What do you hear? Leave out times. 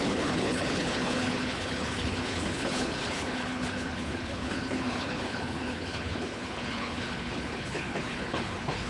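Freight train rolling past, its steel wheels clicking over rail joints above a steady hum.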